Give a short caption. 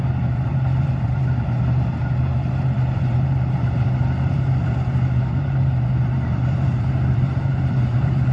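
Combine harvester running steadily while harvesting corn: an even, low engine drone.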